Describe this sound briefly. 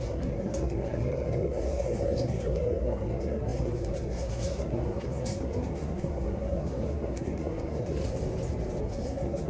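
Cabin noise of a high-speed passenger train running at speed: a steady low rumble with a faint hum in it, and scattered light ticks and rattles.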